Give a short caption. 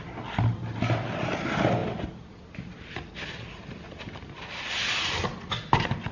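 Cardboard shipping box being handled open: flaps bending and rustling.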